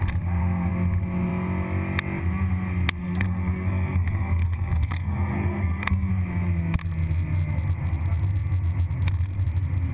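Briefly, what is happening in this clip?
Toyota Vitz RS race car's engine heard from inside the cabin under hard driving on track, its pitch rising and falling with the throttle, over constant road and wind noise.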